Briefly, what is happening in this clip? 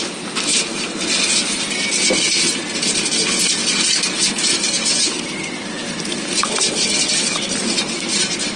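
A hamster scrabbling at the wall of its clear plastic enclosure and rustling through its bedding: an irregular run of light scratches and crackles, with a few sharper clicks.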